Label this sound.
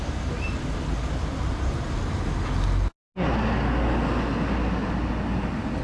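background noise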